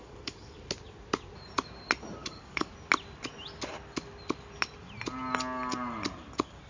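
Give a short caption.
A stone pestle pounds garlic and ginger in a stone mortar.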